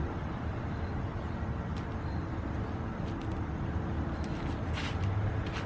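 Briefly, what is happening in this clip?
Steady low outdoor background rumble, of the kind distant road traffic makes.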